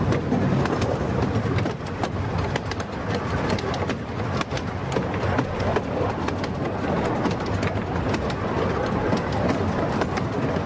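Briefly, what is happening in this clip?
Miniature steam railway train running along its track, heard from the carriage right behind the locomotive: a steady rumble of wheels on rail with many small irregular clicks.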